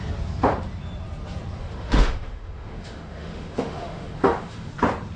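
Restaurant room noise: a steady low hum with five sharp knocks or clatters, the loudest about two seconds in.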